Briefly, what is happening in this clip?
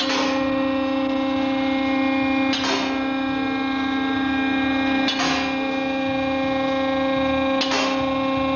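A steady hum at one unchanging pitch.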